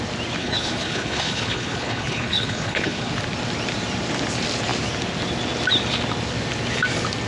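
Steady rain patter over a low, steady hum, with a few short high chirps and light taps scattered through it.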